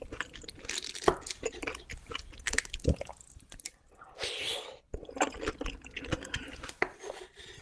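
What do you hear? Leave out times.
Close-miked eating of a chilled, juicy peach dessert filled with whipped cream and Nutella: repeated bites and wet chewing, with many small sharp clicks and smacks.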